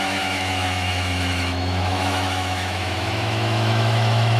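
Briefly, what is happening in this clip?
Flexible-shaft rotary tool (Dremel-type) running steadily with a diamond burr grinding wet Welsh slate: a motor whine with a gritty grinding hiss. Its pitch dips and recovers a few times as the burr is worked against the stone.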